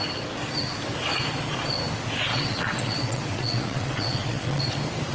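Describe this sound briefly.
Outdoor ambience.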